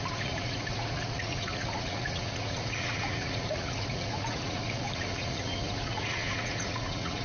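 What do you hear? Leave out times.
Steady trickling, bubbling water of a garden pond heard underwater.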